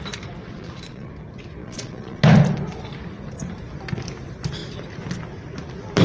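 Two sharp thuds about four seconds apart, the first heavier and deeper, over a low murmur of room noise.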